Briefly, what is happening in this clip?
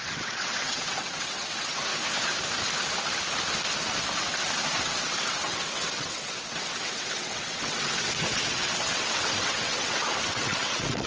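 Heavy rain from a severe thunderstorm pouring down in a steady, dense hiss.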